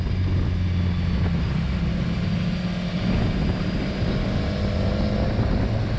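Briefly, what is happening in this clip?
Motorcycle engine under way.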